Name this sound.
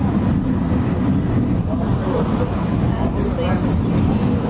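vehicle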